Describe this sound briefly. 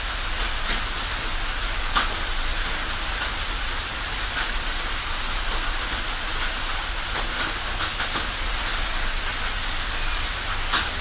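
Steady rain falling on a tin roof: a dense hiss of drops with single louder drop hits scattered throughout.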